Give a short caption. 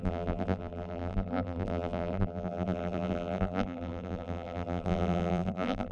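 Porsche 991 GT3's naturally aspirated flat-six exhaust, heard close at the tailpipes while the car is driven.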